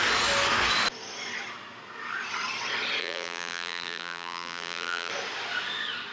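A loud rushing noise with short high squeals cuts off abruptly about half a second in. After it come faint, intermittent high whirs and whines from the joint motors of a Baxter robot's arms as they swing.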